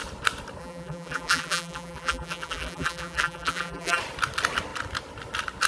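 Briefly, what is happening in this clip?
3x3x3 Rubik's cube's plastic layers clicking and clacking as they are turned rapidly by hand in finger-trick runs of PLL algorithms. The clicking is fast and nearly continuous, with a few brief pauses between runs.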